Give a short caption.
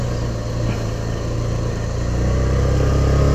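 TVS Scooty Pep+ scooter's small single-cylinder four-stroke engine running steadily while riding, with road and wind noise.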